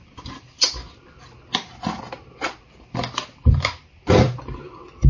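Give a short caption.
Mouth-closed chewing of a crunchy spicy chip.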